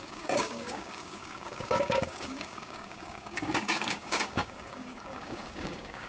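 Metal cookware clinking and knocking as a metal bowl is set down and a kettle is picked up: one knock about half a second in, a quick cluster of sharper clinks around two seconds, and a few more around four seconds.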